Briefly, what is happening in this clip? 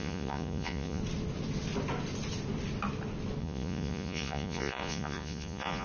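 Glassware being handled on a lab bench: light knocks and rattles over a steady low hum.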